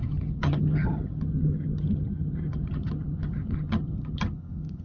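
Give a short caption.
A boat running while it trolls on the water, a steady low hum and rumble, with scattered sharp clicks and knocks.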